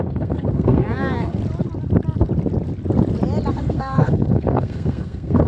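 Wind buffeting a phone microphone at the shoreline, a loud gusty rumble, with shallow seawater sloshing; brief voices call out about a second in and again near the four-second mark.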